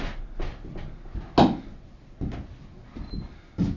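Footsteps on old wooden floorboards in a small stone room: about six uneven knocks, the loudest about one and a half seconds in.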